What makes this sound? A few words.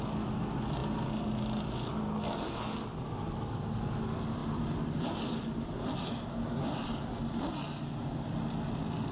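race car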